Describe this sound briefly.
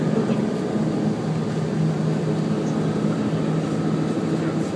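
Cabin sound of a JR Shikoku 2000 series diesel express train running along the line: continuous rolling noise with the steady hum and whine of the underfloor diesel engine and transmission.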